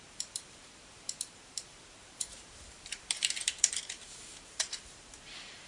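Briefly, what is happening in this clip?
Computer keyboard typing.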